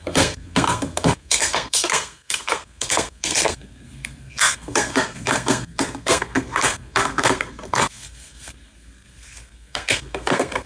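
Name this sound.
cosmetic bottles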